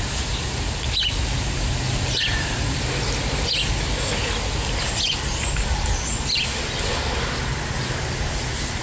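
A bird chirping outdoors: short, high calls repeating every second or so over a low, steady background rumble.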